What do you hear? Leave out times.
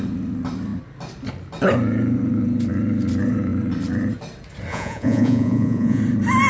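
Small white dog growling low in three long, rough stretches with short pauses between them.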